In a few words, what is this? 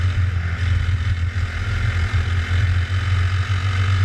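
kart engine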